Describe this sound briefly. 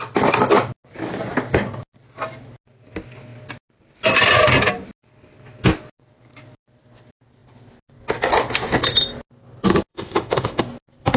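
Cutlery and kitchen gear being handled.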